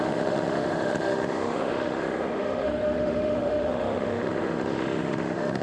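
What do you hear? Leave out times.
Chainsaw engine running steadily, its pitch swelling a couple of times.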